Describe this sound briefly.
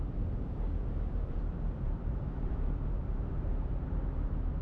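Steady rumble of wind and road noise while riding a bicycle through city streets.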